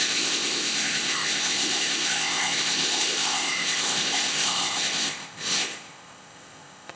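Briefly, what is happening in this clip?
LEGO Mindstorms NXT motor driving a 3D-printed plastic gear train: a steady whir with gear noise whose pitch wavers up and down as the motor speed changes.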